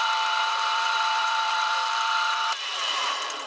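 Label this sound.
lathe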